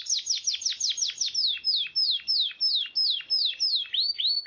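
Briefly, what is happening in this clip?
Domestic canary singing.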